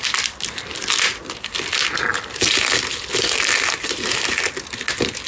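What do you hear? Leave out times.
Dry, hardened soap crushed and crumbled by hand: dense crunchy crackling as brittle soap breaks apart. Later, hollow soap shells packed with glitter are squeezed to pieces in the palms.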